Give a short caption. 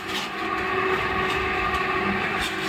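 Electric pan mixer for lime mortar running: a steady motor and gearbox hum under the grinding and scraping of the heavy roller and scraper blades working the damp lime, sand and soil mix around the steel pan, with frequent irregular clicks and knocks.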